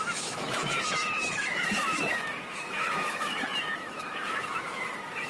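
A flock of birds calling, with many short overlapping cries that rise and fall in pitch, over a faint steady background hiss.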